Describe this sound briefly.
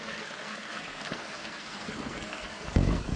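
Small moorland river running steadily beside the camp, an even rush of water.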